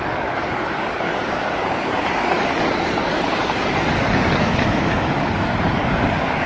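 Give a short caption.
Downtown street traffic: a steady wash of passing vehicles.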